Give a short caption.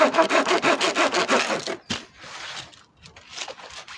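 Hand saw cutting through the overhanging ends of wooden rafter poles. It goes in three bouts of back-and-forth strokes.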